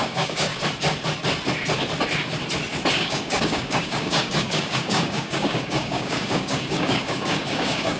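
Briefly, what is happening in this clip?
Steam train running along, heard from a carriage doorway.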